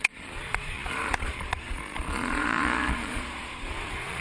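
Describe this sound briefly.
KTM SX350F's four-stroke single-cylinder motocross engine revving up and down over and over as the rider accelerates, shifts and backs off round the track, with wind buffeting the on-bike camera's microphone.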